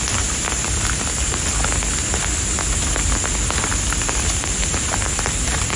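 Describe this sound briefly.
Steady rain falling, with many separate raindrops ticking.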